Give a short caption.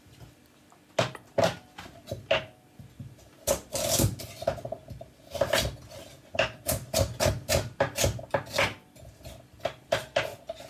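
Chef's knife chopping a carrot on a bamboo cutting board: sharp knocks of the blade meeting the board.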